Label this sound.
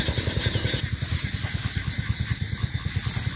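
engine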